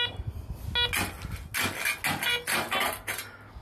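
Metal detector giving two short beeps of the same steady tone in the first second, the consistent repeat signalling a buried metal target under the coil. Then a small shovel scrapes and strikes rocky, gravelly soil several times.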